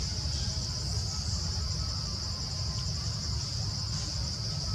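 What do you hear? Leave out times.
Steady, high-pitched drone of an insect chorus, over a constant low rumble.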